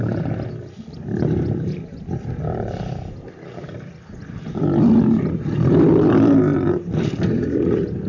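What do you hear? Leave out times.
A pride of young lions giving deep, guttural growls as they crowd together and compete over a fresh kill in a feeding frenzy. The growling is continuous.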